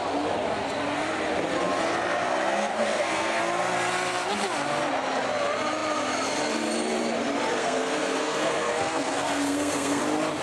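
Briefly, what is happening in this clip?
Several rallycross cars racing, their engines revving hard, with pitches rising and falling through gear changes and overlapping one another.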